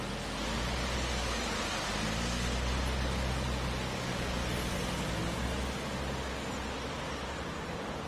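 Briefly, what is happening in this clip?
Steady city road traffic noise.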